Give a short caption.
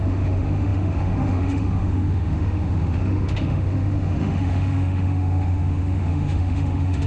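Engine of a WISSOTA Hornet dirt-track race car, a front-wheel-drive four-cylinder, heard from inside the car, running at a near-steady speed without big revs. Short clicks and rattles come through over the drone.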